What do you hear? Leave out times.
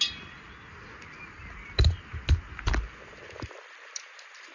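Raw beef chunks being packed by hand into large glass jars: a few light glass clinks.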